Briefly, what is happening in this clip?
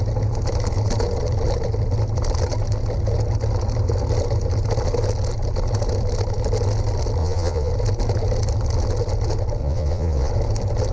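Steady wind rumble on the action camera's microphone, with mountain bike tyres rolling over a gravel forest track at speed.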